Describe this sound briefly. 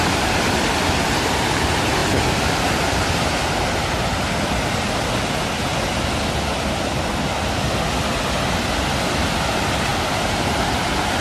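Water pouring over a small concrete dam spillway.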